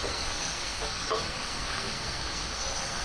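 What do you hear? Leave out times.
Outdoor insect chirring, a steady high trill that swells in regular pulses, with a few short bird chirps scattered through it.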